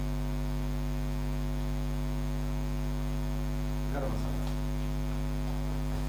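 Steady electrical mains hum with a line of even overtones, unchanging throughout. A faint brief sound comes about four seconds in.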